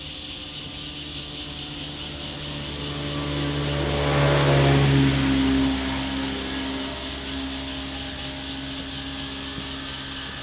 Wenquan Rd., Jhiben - Cicadas
Cicadas, Traffic Sound, The weather is very hot
Zoom H2n MS +XY